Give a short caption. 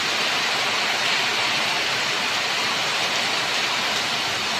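Heavy thunderstorm downpour: a steady, loud rush of rain pouring off a roof edge and beating on foliage.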